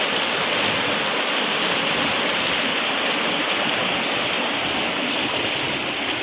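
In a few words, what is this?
river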